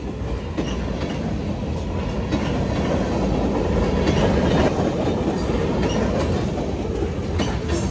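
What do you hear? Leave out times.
Freight cars, mostly covered hoppers, rolling past on steel rails.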